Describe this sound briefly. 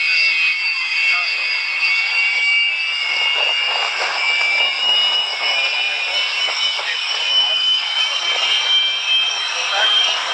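Twin Saturn/Lyulka AL-31F turbofans of a Sukhoi Su-27UB taxiing: a steady rushing jet noise with a high, multi-toned turbine whine on top.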